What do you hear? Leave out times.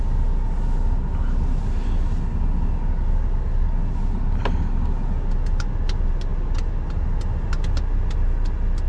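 Cab interior of a Tatra Phoenix dump truck on the move: a steady low diesel engine and road drone.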